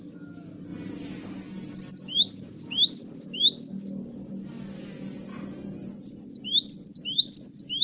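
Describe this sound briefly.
Cinereous tit (gelatik batu) singing.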